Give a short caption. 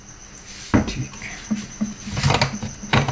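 Plastic bottle and cap being handled and set down on a counter: a series of light clicks and knocks.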